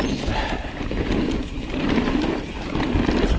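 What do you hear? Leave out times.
Mountain bike riding down a wet dirt trail: steady rumble of tyres on mud and the bike rattling.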